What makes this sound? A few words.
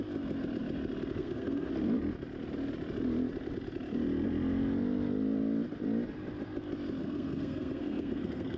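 motorcycle engine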